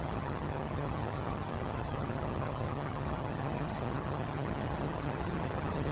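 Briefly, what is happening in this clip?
Strong wind gusting across an outdoor nest-cam microphone.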